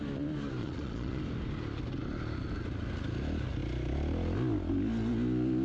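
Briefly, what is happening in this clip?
2025 KTM 450 SX-F's single-cylinder four-stroke engine being ridden hard, heard from the rider's seat. The revs climb and fall again and again as the throttle is opened and closed, with sudden drops in level where the throttle is snapped shut.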